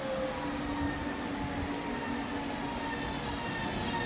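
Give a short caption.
Vy Class 72 electric multiple unit pulling out past the platform, its traction motors whining in stacked gliding tones over a steady hum and the rumble of the wheels.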